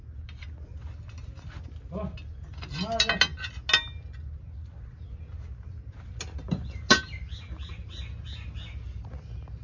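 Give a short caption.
Metal clinks and clanks as a spanner and a chaff-cutter blade are worked loose from the cutter's flywheel.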